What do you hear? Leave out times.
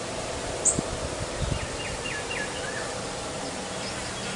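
Small songbirds chirping in short high calls and quick strings of notes over a steady background hum, with a few brief low thumps.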